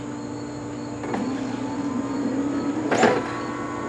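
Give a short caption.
Okidata Pacemark 3410 9-pin dot matrix printer initialising.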